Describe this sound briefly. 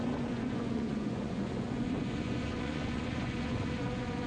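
Traxxas Aton quadcopter's electric motors and propellers whining steadily, heard close up from the drone's own camera, with the pitch wavering briefly a few times as the drone changes speed.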